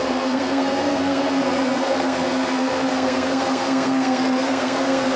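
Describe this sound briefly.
Super stock diesel pulling tractors at full throttle. The first tractor's engine fades as it pulls away.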